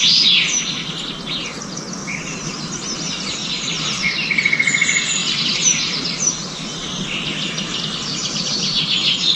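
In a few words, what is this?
bird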